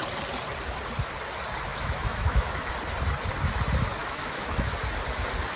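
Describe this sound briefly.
Steady rushing noise of flowing water, like a stream.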